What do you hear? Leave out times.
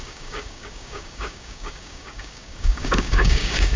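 Young brown bear moving close past the camera: soft steps and rustling in dry forest litter.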